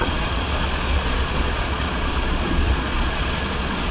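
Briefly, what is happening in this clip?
Steady rush of water from a FlowRider surf machine's pumped sheet wave flowing up the ride surface, with a low rumble underneath.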